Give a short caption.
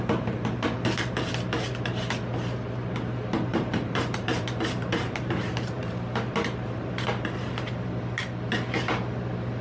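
Metal spatulas tapping, chopping and scraping on the steel freezing plate of a rolled-ice-cream station, mixing and spreading the grape soda ice cream.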